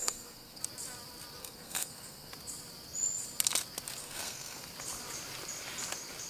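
Steady high-pitched drone of insects, with scattered light clicks and taps as food is handled over a stone mortar, the clearest just after the start and around three and a half seconds in.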